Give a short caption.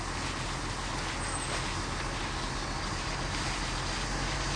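Firefighter's power saw cutting metal.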